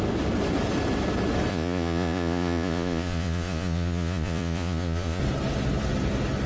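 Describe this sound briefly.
Helicopter rotor and engine droning steadily, heard from inside the cabin in flight.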